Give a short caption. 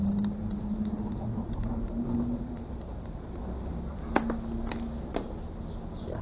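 Scissors snipping a wire-reinforced gasket sheet: a run of small clicks.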